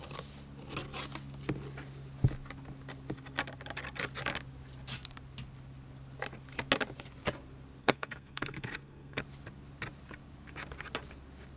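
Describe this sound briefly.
Irregular scratching, scraping and clicking of a plastic quilting ruler being waggled while a cat bats and claws at it, over a faint steady low hum.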